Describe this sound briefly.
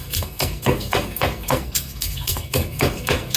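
Cleaver mincing lemongrass on a round wooden chopping board.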